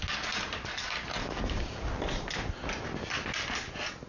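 Handling noise: scattered light taps and rustles, with a faint low rumble underneath, as the extended steel tape blades and the handheld camera are moved over a workbench.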